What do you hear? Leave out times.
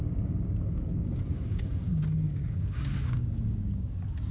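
Car engine and road noise heard from inside the cabin while driving.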